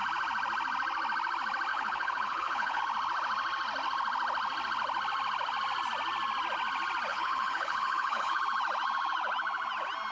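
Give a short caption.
Several fire-department emergency-vehicle sirens sounding at once and overlapping.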